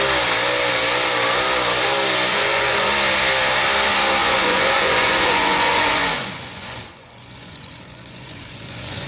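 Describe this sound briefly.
Modified pulling tractor's supercharged Chrysler Hemi engines at full throttle under load.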